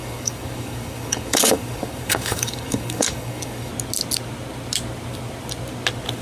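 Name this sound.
Lego bricks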